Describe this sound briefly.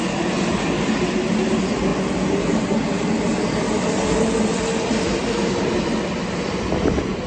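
Meitetsu 2200 series electric multiple unit pulling out and accelerating past at close range.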